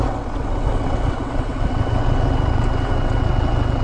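Benelli TRK 502's 500 cc parallel-twin engine running steadily, a dense low pulsing rumble, with a faint thin steady whine above it.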